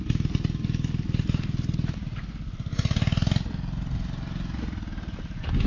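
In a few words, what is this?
hand tractor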